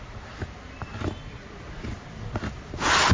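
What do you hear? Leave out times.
A piece of chalk drawn across the rubber of a car tyre, marking cut lines.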